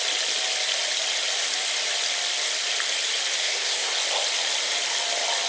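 Steady, even outdoor background hiss, with faint wavering tones drifting in and out.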